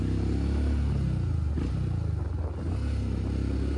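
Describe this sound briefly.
Motorcycle engine running under way, its revs repeatedly rising and falling as it speeds up and eases off.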